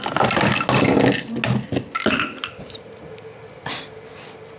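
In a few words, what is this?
desk items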